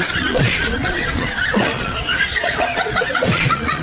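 People laughing, a run of quick repeated laughs, mixed with a little talk.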